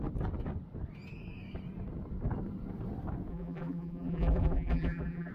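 Wind buffeting the microphone and the rumble of a B&M hyper coaster train running fast on its steel track. High-pitched cries from riders rise over it about a second in and again near the end.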